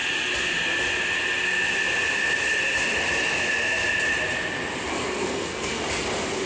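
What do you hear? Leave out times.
Hankyu 9000-series electric train pulling out of an underground station platform and running off into the tunnel, a continuous echoing rumble of wheels on rail with knocks over the joints.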